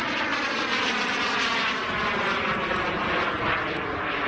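KingTech 140 gas-turbine engine of a CARF Ultra Flash RC sports jet in flight: a steady jet roar with a high whine that falls slightly in pitch.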